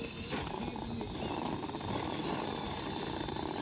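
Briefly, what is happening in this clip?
Electric RC scale rock crawler's motor and gears whining as it crawls up a rock ledge, with a steady high-pitched tone in the background.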